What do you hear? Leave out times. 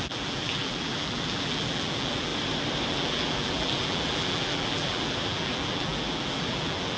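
Steady, unbroken rush of heavy rain and hurricane wind through the trees in a hurricane's eyewall.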